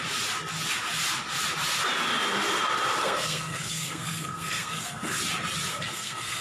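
Cloth duster rubbing chalk off a chalkboard in repeated wiping strokes, louder for a stretch about two to three and a half seconds in.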